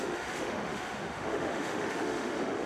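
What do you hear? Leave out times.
Heavy tracked earthmoving machinery working: diesel engines running under load with a steady metallic clatter and squeal of steel crawler tracks.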